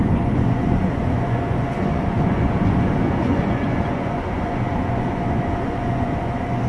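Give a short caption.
Train running, heard from inside the carriage: a steady rumble of wheels and motors on the rails.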